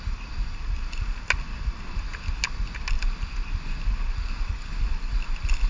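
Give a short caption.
Riding noise of a Brompton folding bicycle on a paved road, with wind rumbling on the camera microphone and a steady hiss.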